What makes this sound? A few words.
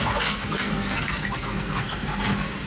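water tap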